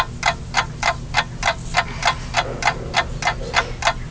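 Steady clock ticking, fast and even at about four ticks a second, over a faint low hum.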